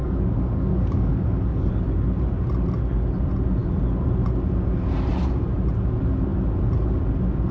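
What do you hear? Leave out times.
Steady loud, low wind and road noise of riding in a moving vehicle, with a few faint short sounds over it.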